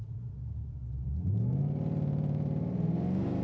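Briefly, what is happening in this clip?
Whipple-supercharged Ford Coyote 5.0 V8 in a 2018 Mustang GT, heard from inside the cabin. It cruises steadily.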